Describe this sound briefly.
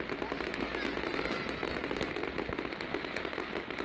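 Fireworks display going off.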